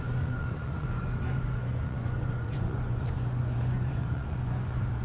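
Steady low mechanical hum with a faint, steady high whine above it and a few light ticks.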